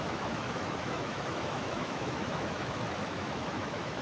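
Muddy floodwater of a swollen river rushing and churning over rock ledges: a loud, steady, unbroken rush of water.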